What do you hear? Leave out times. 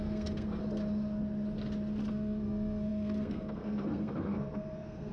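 John Deere 210G hydraulic excavator's diesel engine running steadily as the machine works.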